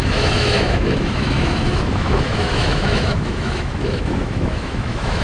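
Wind buffeting the microphone over the rush of water along a sailing yacht's hull under way, with a few brighter washes of water passing by.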